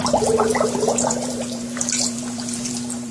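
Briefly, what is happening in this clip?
Water sloshing and dripping in a stainless steel sink as gloved hands press mesh bags of wet alpaca fleece under.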